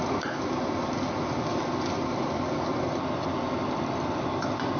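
A white plastic spoon scooping sticky biko rice from a pot into a ceramic baking dish: one sharp tap about half a second in and a couple of lighter knocks near the end, over a steady hiss.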